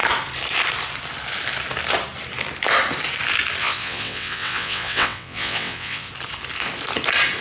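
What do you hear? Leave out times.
Hands squishing and kneading a mass of slime packed with small foam beads.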